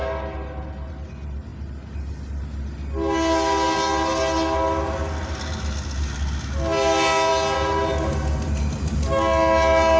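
Diesel freight locomotive's air horn blowing long blasts for a grade crossing, a chord of several pitches. One blast fades out early, a second runs from about three and a half to six seconds in, and a longer one starts about six and a half seconds in. Under the horn is the low, steady rumble of the approaching train.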